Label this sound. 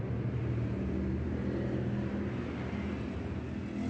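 vehicle engine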